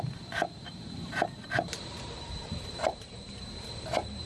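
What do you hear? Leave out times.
Cleaver slicing and chopping a lemongrass stalk on a thick round wooden chopping block.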